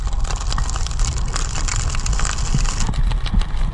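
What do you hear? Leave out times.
Jeep Grand Cherokee driving.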